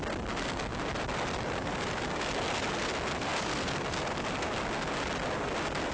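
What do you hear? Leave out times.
Strong wind blasting across the camera microphone: a loud, unbroken rumbling rush that overloads the recording.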